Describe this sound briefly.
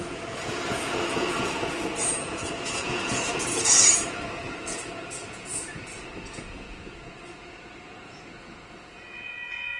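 AM-class electric multiple unit running through a station.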